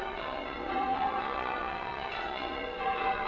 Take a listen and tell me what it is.
Soundscapes > Urban
Exeter church bells
St. Davids Church in Exeter, England taken on september 14, 2024 Recorded on cellphone